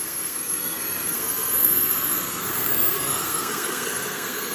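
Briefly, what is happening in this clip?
Kerosene turbine engine of a Whiplash 700 RC helicopter running: a steady high whine over a loud rushing exhaust.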